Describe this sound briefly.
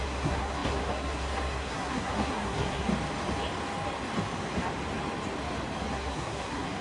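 A train of KiHa 40-series diesel railcars pulling out of the platform and passing at low speed, engines running with wheels rolling over the rails.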